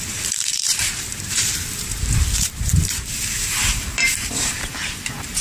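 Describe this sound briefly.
Crisp roasted guinea fowl being torn apart by hand: the skin crackles and the meat tears in a run of short, crunchy bursts and snaps.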